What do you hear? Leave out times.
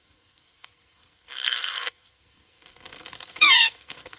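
Several red-breasted parakeets calling.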